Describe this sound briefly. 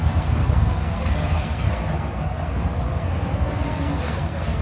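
Insects buzzing steadily over a low, continuous rumble.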